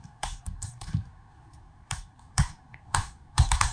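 Typing on a computer keyboard: separate, irregular key clicks, with a quick run of keystrokes near the end.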